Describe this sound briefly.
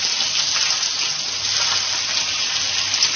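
Asafoetida and cumin seeds crackling in hot oil in a kadhai.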